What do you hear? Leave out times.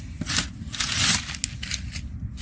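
Crumpled brown kraft packing paper being pulled out of a cardboard shipping box, crinkling and rustling in short irregular spells, one after another.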